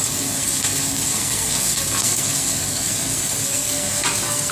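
Grated radish going into a nonstick wok of potatoes in frying masala, with the pan sizzling steadily. A few light knocks and scrapes of a wooden spatula against the pan come through, several of them near the end.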